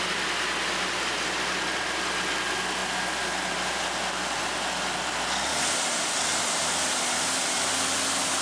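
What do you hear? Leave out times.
The diesel engine of a 1986 Ford LTL 9000 dump truck, a yellow Caterpillar, running at idle.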